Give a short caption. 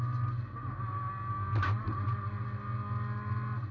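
Subaru WRX STI rally car's turbocharged flat-four engine at high revs, its pitch climbing and dropping again and again as it shifts through the gears.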